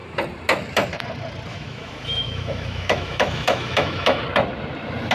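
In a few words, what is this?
knocking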